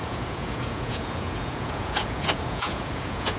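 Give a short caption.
Mostly near silence, broken by a few faint scrapes and clicks of a soldering iron tip working solder on a stainless motorcycle muffler.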